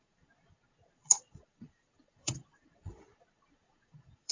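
Computer mouse clicks: three faint, sharp clicks spread over a few seconds, with a few softer, fainter knocks in between.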